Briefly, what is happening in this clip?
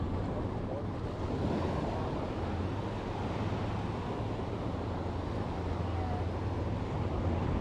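Small waves washing up onto a sandy beach.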